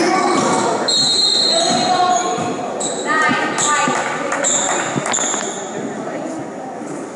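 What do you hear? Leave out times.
Basketball game sounds in an echoing gym: indistinct shouts from players and spectators, sneakers squeaking on the hardwood floor and the ball bouncing.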